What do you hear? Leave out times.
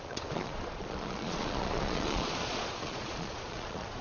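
Surf washing against jetty rocks, with wind on the microphone and a few faint clicks.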